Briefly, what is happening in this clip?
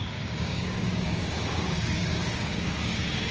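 Steady low mechanical rumble.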